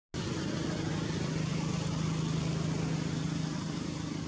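A motor running steadily with a low, even hum, starting abruptly about a third of a second in.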